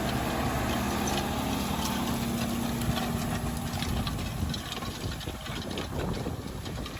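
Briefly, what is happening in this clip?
Tractor diesel engine running under load as it pulls a Horizon SPX strip-till cultivator past.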